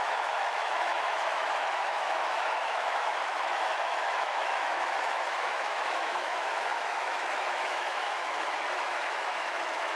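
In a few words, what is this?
applause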